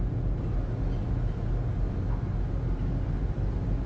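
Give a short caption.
Steady, loud low drone of a fishing processor vessel's machinery on the trawl deck.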